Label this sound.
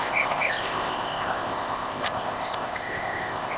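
bird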